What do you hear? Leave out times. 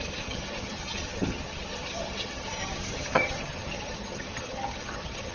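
Thick slab of pork belly sizzling steadily on a slotted griddle plate over a charcoal fire, with a handful of sharp pops scattered through.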